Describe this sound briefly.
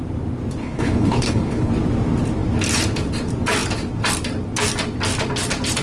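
Small clicks and light knocks of hand assembly on an aluminium-extrusion CNC router frame.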